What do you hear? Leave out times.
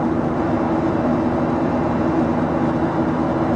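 Steady cabin noise of a Boeing 737-800 in flight: the rush of its CFM56-7B turbofans and the airflow, with a few steady low hums running through it.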